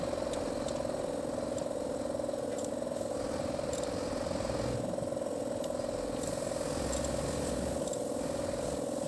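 Truck engine idling steadily, an even, unchanging hum.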